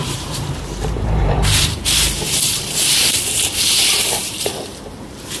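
Dry leaves rustling as they are scooped from a steel bowl and spread over potting soil, in several short bursts.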